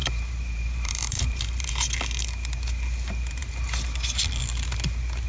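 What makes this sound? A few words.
wiring harness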